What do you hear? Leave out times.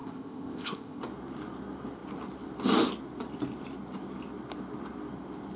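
Close-up eating sounds: chewing of salt-grilled flounder and rice, with scattered light clicks of chopsticks against the plate and bowls.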